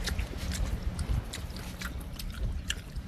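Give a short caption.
People eating with their hands from banana leaves, with small scattered clicks, smacks and chewing close to the microphone. Under it runs a steady low rumble on the microphone.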